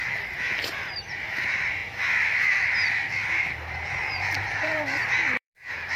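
Crows cawing in a steady background chorus that swells and fades, with a few short higher bird chirps. The sound cuts out abruptly for a moment near the end.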